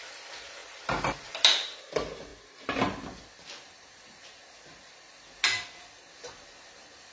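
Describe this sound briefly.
Metal cooking utensils and pans knocking and scraping on a gas stove.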